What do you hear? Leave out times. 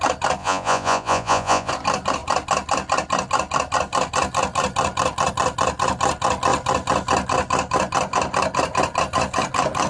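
Homemade Stirling engine with a rubber bellows piston and a large flywheel running at about 300 RPM, giving a rapid, even mechanical clicking that holds steady throughout.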